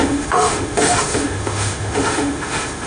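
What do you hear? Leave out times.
Plastic spatula stirring and scraping semolina with roasted peanuts around a nonstick pan as the semolina roasts on high heat, with a couple of louder knocks against the pan.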